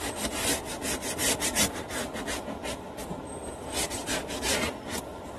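Foam applicator pad rubbing leather conditioner into a leather car seat: quick back-and-forth strokes, several a second, pausing briefly a couple of times.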